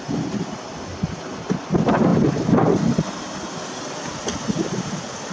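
Wind buffeting the microphone of a handheld camera, a rough noisy rumble with stronger gusts about half a second in and again from about two to three seconds in.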